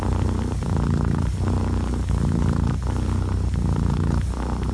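A cat purring close up, a steady low buzz that swells and dips with each breath, a little over once a second.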